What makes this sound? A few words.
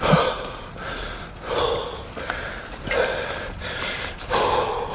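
breathing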